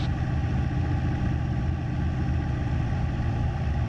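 Cessna 172SP's four-cylinder Lycoming engine running steadily at about 1800 RPM during the run-up magneto check, with the right magneto selected.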